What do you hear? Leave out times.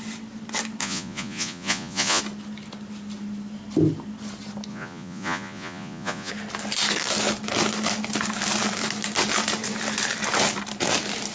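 Plastic shrink-wrap being torn open and peeled off a CD digipack. Scattered scratches come first.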